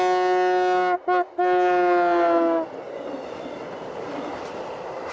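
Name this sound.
train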